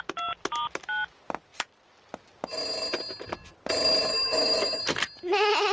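Push-button telephone being dialled, about six quick two-tone beeps, followed by the called telephone ringing twice, each ring about a second long. A voice answers near the end.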